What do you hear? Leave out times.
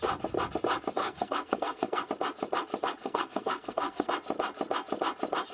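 A beekeeper's smoker bellows pumped fast as a blower, puffing air into red-hot charcoal inside a hollowed log.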